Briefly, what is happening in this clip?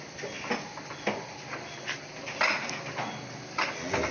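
Irregular knocks and clatter as a herd of cattle shuffle and jostle on a concrete floor.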